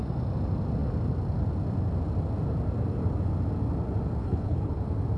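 Wind rumbling on the microphone: a steady, gusty low rumble.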